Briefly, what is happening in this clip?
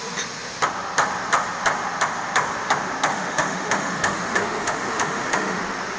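Hammer striking metal.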